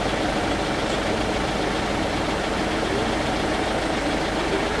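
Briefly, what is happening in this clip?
Steady low engine hum of cars idling while they wait at a closed level crossing.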